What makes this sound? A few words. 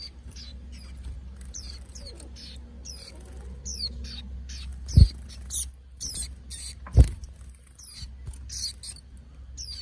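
white-eye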